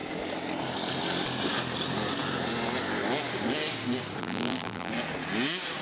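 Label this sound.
dirt bike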